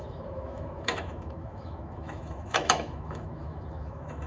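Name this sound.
pliers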